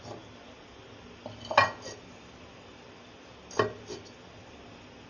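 Clay lid knocking against the rim of a clay handi (earthenware cooking pot) as it is set on to cover it: two short clinks of clay on clay about two seconds apart, the first the louder, each followed by a lighter tap.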